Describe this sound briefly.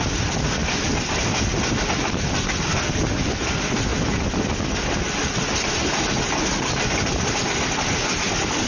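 Moving Pakistan Railways passenger train heard from an open coach window: a steady rumble of wheels on the track with a constant clickety-clack over the rail joints.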